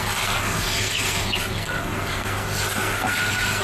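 Birds chirping faintly: short falling chirps, one every second or so, over quiet outdoor background, with a brief thin whistle-like tone near the end.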